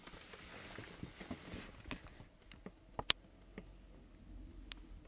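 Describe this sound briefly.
Scattered sharp clicks and knocks with short stretches of rustling, from handling inside a parked car's cabin.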